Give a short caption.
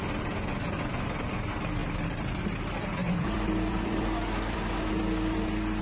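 JCB 3DX backhoe loader's diesel engine running loud under load, heard from the operator's cab.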